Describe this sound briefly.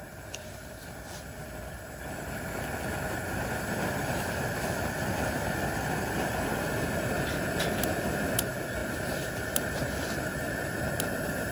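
Gas burner flame running under a charcoal chimney starter to light the charcoal.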